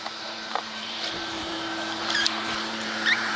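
A steady machine hum from a running motor, slowly growing louder, with a few faint clicks near the start and two short rising chirps near the end.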